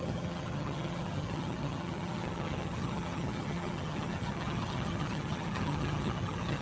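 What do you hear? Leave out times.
Kubota DC-105X combine harvester's diesel engine running steadily, a continuous low hum with machinery noise over it and no change in pace.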